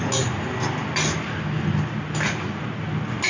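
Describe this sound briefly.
A hand mixing a mashed potato and grated vegetable filling in a stainless steel bowl.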